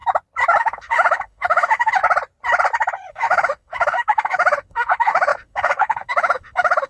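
A pair of Chocolate turkey toms gobbling, about a dozen rapid rattling calls in quick succession with only short gaps. It is their challenge to someone in their pen: they puff up and warn that they will fight.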